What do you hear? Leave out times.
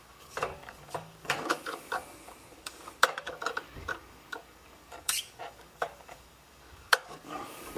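Irregular clicks and small metallic taps of a screwdriver turning the terminal screws of a hot tub GFCI breaker as wires are seated and tightened.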